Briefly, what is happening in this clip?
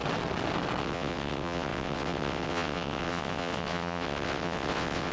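Ginetta race car's engine at racing speed heard from its open cockpit, revs climbing and dropping as it is driven hard, under heavy wind buffeting on the microphone.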